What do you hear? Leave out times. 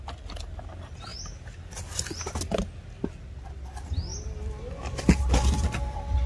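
A boxed plastic toy tractor set being handled and lifted out of a cardboard carton.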